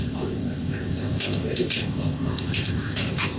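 Mustard and cumin seeds spluttering in hot oil for a tempering: faint, scattered sharp pops, coming more often in the second half.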